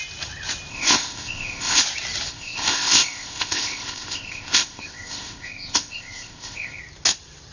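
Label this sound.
machete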